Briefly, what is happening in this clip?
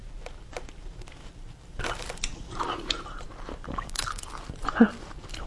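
Close-miked eating of cooked crab legs: thin shell cracking and crunching between the teeth, with chewing and sucking of the meat and many small crackling clicks.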